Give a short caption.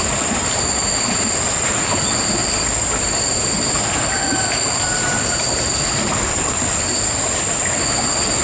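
Insects calling: a steady high-pitched trill throughout.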